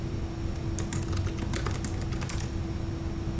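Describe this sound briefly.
Computer keyboard typing in irregular bursts of clicks, over a steady low hum.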